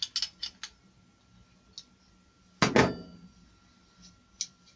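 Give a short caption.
Small metal clicks and taps from a spray gun being dismantled with a spanner.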